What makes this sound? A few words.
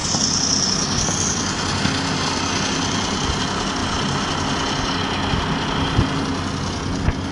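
gear train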